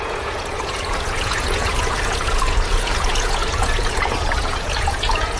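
Water trickling from a spout into a metal pot, with a brief louder burst about five and a half seconds in.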